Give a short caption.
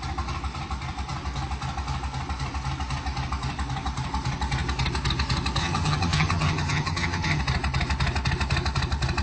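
Turbocharged V8 swap with an aftermarket camshaft running at idle through short open exhaust pipes, a loud steady rapid pulse.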